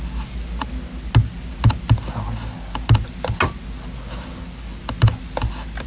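A dozen or so irregular light taps and clicks, some with a dull thump, from fingers tapping a device to answer an online test, over a faint low hum.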